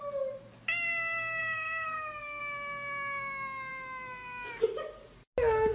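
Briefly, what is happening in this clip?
Tabby cat giving long, drawn-out meows: two long calls that slowly fall in pitch.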